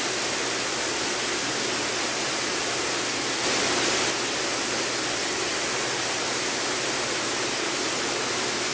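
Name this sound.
hiss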